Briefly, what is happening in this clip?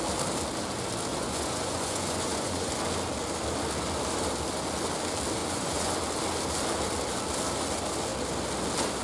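Rain pelting a car's roof and windshield over steady tyre and road noise, heard from inside the moving car's cabin.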